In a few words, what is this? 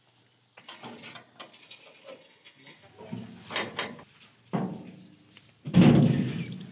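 thresher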